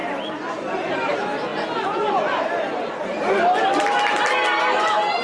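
Spectators at a football match chattering and shouting, many voices overlapping. The voices grow louder about two-thirds through, with one long held call and a few sharp knocks near the end.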